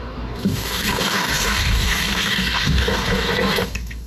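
Cold water poured from a plastic bowl into the stainless steel inner pot of an Instant Pot, over dry steel-cut oats: a steady pour that starts about half a second in and stops near the end.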